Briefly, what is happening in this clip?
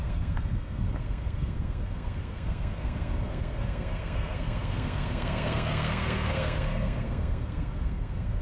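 Wind buffeting the microphone.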